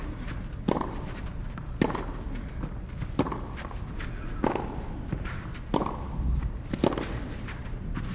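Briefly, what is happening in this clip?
Tennis rally.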